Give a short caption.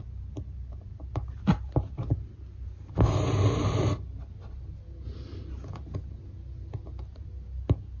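Hand embroidery on a cap held in a wooden hoop: soft scattered ticks and pops of the needle piercing the fabric and the floss being drawn through.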